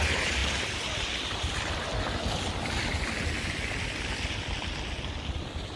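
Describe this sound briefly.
City traffic passing on a snowy street: tyre hiss on the wet snow swells and fades as cars go by, under an uneven low rumble of wind on the microphone.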